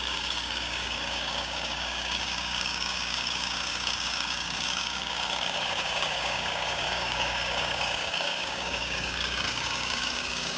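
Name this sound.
small engine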